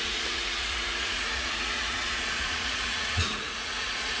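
Steam train running: a steady hiss from the steam locomotive over the train's running noise, with one knock about three seconds in.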